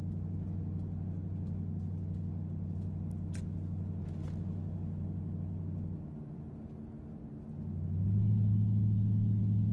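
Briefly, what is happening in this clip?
Pickup truck's exhaust droning at a steady engine speed while driving, loud and deep, its tips holed.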